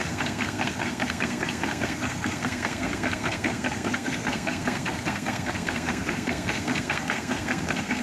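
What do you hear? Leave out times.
Combine harvester running with its unloading auger pouring barley into a trailer: a steady engine drone under a dense hiss of falling grain, with a fast, even pulsing.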